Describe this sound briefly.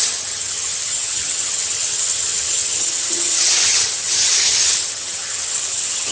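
Drywall texture hopper gun spraying texture onto a patched wall: a steady, loud hiss of compressed air.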